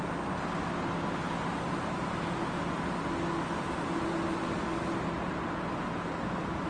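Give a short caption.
Steady mechanical hum over a constant background rumble, even in level throughout.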